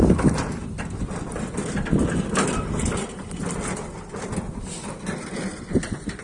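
An empty sheet-metal two-wheeled hand cart rattling as it is wheeled over rough ploughed soil, mixed with crunching footsteps in the dirt. It makes a run of short knocks and crunches that are loudest at the start and ease off after the first second.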